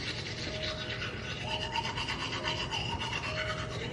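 Manual toothbrush scrubbing teeth in quick back-and-forth strokes.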